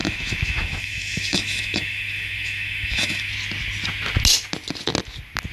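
A plastic reflector snapping into a scooter's plastic rear cover: a few light plastic clicks from handling, then one sharp snap about four and a half seconds in as it locks under the lip.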